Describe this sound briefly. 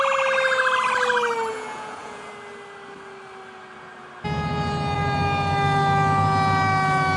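Fire engine sirens in several short scenes: a rapid warbling siren over a slowly falling wail.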